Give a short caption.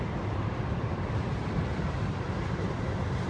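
Freight train of tank cars rolling past: a steady rumble and rattle of steel wheels on rail.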